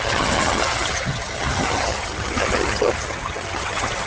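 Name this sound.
lake waves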